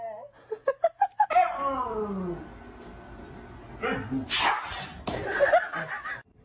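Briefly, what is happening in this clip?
A dog making long, drawn-out howling vocalizations: one held note that wavers a couple of times.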